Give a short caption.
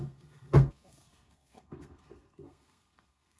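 Unboxing handling noise: cardboard packaging and paper sliding and rustling. A few sharp knocks come as the box and the leather-covered storage case are moved and set down.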